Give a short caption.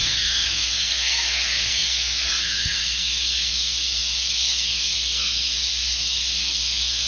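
Steady background hiss of a phone microphone recording, with no speech.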